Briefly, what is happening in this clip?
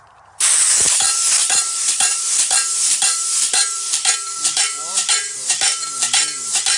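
Pneumatic post pounder hammering a steel T-post into the ground.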